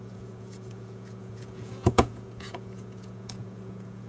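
Small scattered clicks and taps of a Torx screwdriver and the plastic case of a GPS unit being handled as the last back-cover screws come out, with two sharper knocks close together about two seconds in. A steady low hum runs underneath.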